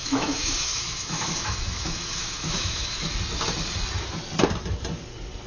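Meatballs, mushrooms and broccoli sizzling in a skillet as a wooden spatula stirs them, with a sharp knock near the end.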